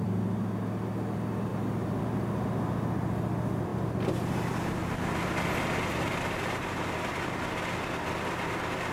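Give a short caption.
Ford Mustang GT's V8 engine droning steadily while cruising, heard from inside the cabin.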